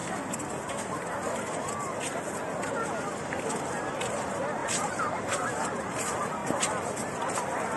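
Babble of a large beach crowd: many voices talking and calling out at once, none of them clear, at a steady level.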